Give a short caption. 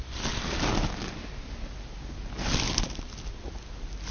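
Pokémon trading cards slid across one another in the hands as each card is moved from the back of the stack to the front.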